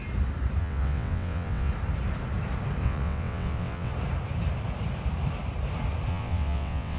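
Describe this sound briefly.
Freight train of open wagons and tank cars behind a VL8m electric locomotive rolling past.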